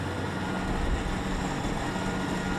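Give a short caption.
Kubota DC-70 Plus rice combine harvester running steadily as it cuts rice: a diesel engine drone with a steady low hum, mixed with the whir of its working machinery.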